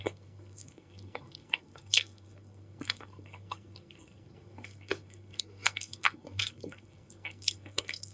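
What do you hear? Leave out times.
A person eating a seafood boil close to the microphone: biting and chewing, with many sharp, irregular clicks and cracks throughout.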